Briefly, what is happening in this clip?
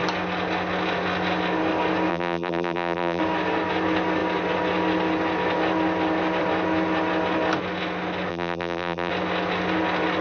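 HBM 250 Vario metal lathe running with its automatic cross feed engaged: a steady machine hum and gear whine from the spindle drive and feed gearbox.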